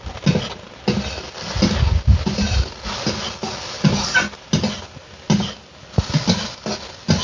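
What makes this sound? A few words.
spatula and pan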